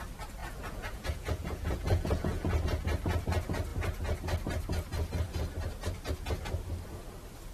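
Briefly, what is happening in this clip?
Bristle brush dabbing and scrubbing acrylic paint onto a stretched canvas.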